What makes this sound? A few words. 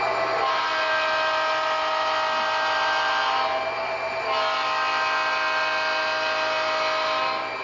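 train horn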